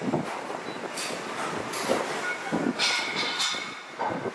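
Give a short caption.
Workshop noise.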